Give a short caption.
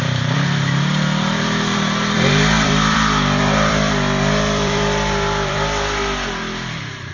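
Polaris RZR 1000 side-by-side's twin-cylinder engine revving hard under load, its pitch rising and falling with the throttle.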